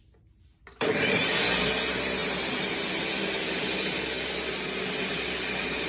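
Countertop blender switched on about half a second in, starting abruptly and then running steadily at high speed, blending a runny flour-and-water batter.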